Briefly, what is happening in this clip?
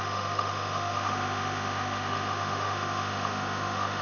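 Krups Nespresso capsule machine's pump running while it brews espresso into a glass cup, a loud, steady buzzing hum.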